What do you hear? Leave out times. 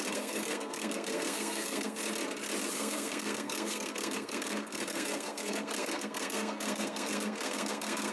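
Drill press motor running with a steady hum.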